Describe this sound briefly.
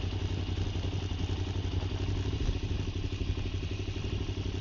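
2006 KTM 990 Super Duke's V-twin engine running as the bike is ridden at low speed.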